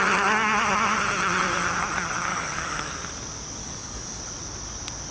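A buzzing, insect-like drone with a fast wobble in pitch starts just after the beginning and fades away over about three seconds, leaving a steady high whine.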